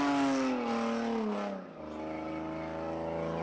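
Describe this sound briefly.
Car engine held at high revs during burnouts and donuts, its pitch rising and falling as the throttle is worked, with the tyres squealing as they spin on the pavement.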